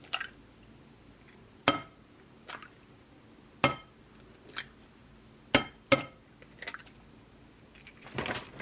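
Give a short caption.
Kitchen prep sounds around a glass mixing bowl.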